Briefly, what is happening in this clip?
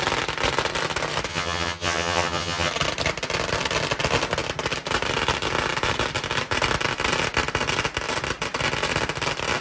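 A long string of firecrackers going off in a rapid, unbroken crackle of bangs.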